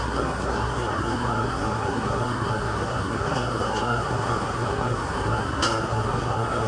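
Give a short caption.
Steady low background hum and noise, with a faint click or two.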